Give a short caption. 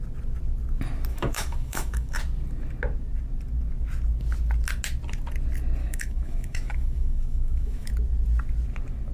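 Boiled crab and shrimp shells being cracked and peeled by hand, with chewing in between.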